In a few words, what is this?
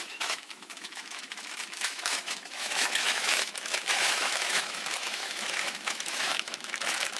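plastic wrapper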